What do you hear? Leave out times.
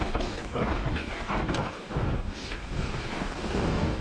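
Mountain bike riding fast down a rough dirt forest trail: a continuous low rumble of tyres on dirt and wind on the microphone, broken by frequent knocks and rattles as the bike goes over roots and rocks.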